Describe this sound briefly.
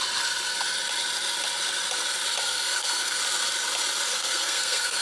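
Doser-type espresso grinder running steadily as it grinds coffee beans.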